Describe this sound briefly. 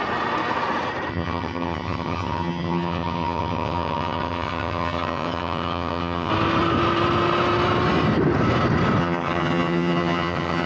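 Electric dirt bike's motor whining, its pitch gliding up and down with speed, over the rumble of tyres on grass and wind.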